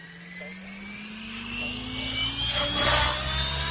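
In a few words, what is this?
RC helicopter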